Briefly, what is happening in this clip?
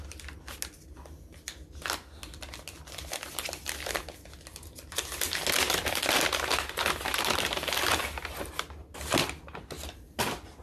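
Crinkly wrapping rustling and crackling in quick irregular strokes as a small gift-wrapped package is unwrapped by hand.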